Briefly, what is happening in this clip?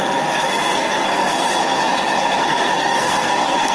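Fire truck engine idling steadily at a crash scene, a constant drone.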